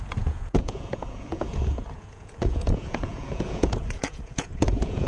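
Scooter wheels rolling over skatepark ramps with a steady low rumble, broken by many sharp clacks and knocks from the deck and wheels hitting the surface. The heaviest knocks come about two and a half seconds in and again near the end.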